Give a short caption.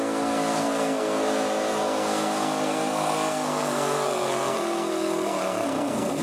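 Gasoline engine of a Chevrolet Silverado pickup at full throttle pulling a weight-transfer sled.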